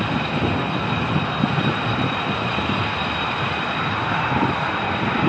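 Boeing 737-800's CFM56-7B jet engines running at low power: a steady high whine over a rough low rumble.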